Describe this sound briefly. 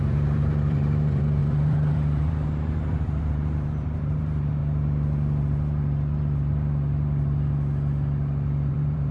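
A heavy truck's diesel engine running under way, heard from inside the cab as a steady low drone.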